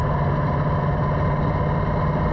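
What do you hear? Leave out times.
Motorcycle engine running steadily at highway cruising speed, with wind and road noise, heard from the bike itself.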